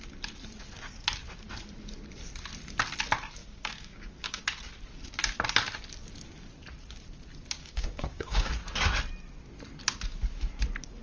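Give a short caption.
Close-up crunching and chewing of crispy fried chicken: the batter crust crackles in irregular bites and chews.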